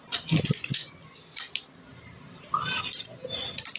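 Scattered light clicks and crinkles of fingers and a pair of scissors handling a small cut piece of tablet blister-pack foil, about eight sharp clicks in all.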